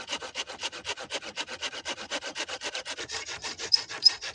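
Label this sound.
hand saw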